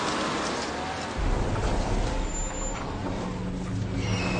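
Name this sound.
car engine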